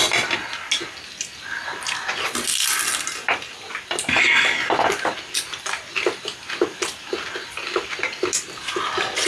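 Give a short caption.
Wooden spoons and chopsticks knocking and scraping against ceramic soup bowls, with irregular slurping and chewing as rice-cake dumpling soup and fried food are eaten.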